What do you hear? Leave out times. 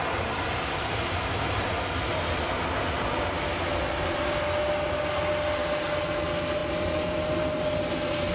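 Airbus A400M Atlas's four TP400 turboprops and eight-bladed propellers running as the aircraft rolls along the runway.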